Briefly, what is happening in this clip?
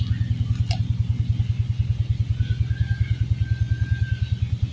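A small engine running steadily off-camera, heard as an even, rapid low pulse that holds the same speed throughout.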